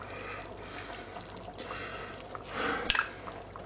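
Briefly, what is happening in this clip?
Steak sauce being poured and shaken out of its bottle into a pot of soup, pouring and dripping.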